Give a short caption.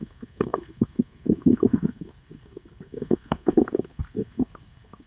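Bowel sounds from the large intestine.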